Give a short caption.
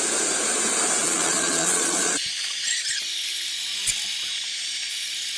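Hand-held hair dryer blowing a steady rush of air while drying wet hair.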